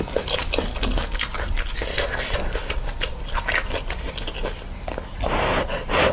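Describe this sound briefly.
Close-miked eating sounds: chewing and mouth clicks over spicy hot-pot food.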